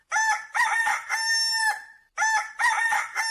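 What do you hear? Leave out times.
Rooster-crow alarm tone going off.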